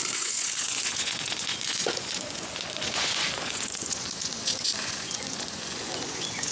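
Banana leaf crinkling as it is handled and pressed onto rice-batter roti on a hot tawa, over a small wood fire crackling with many sharp pops.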